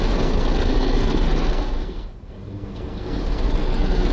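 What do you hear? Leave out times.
Freshly oiled Janome electric sewing machine running without thread or needle, purring smoothly to work the oil through.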